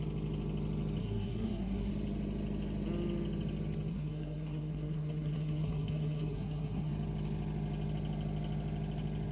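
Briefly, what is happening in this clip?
An 18 kVA generator set's engine running steadily with an even, constant hum.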